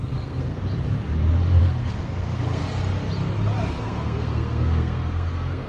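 A motor vehicle's engine running, a low steady rumble that swells about one and a half seconds in and eases off near the end.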